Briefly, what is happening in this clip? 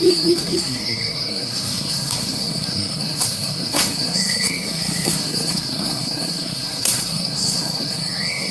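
A steady, high-pitched insect drone from crickets or cicadas, with short bird chirps now and then.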